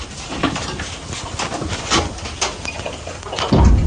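Cattle moving about in a barn stall: scattered rustles and light knocks, with one louder low thump near the end.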